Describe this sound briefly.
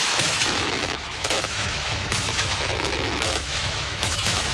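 Fireworks going off in a dense, continuous barrage of rapid bangs and crackles, loud throughout.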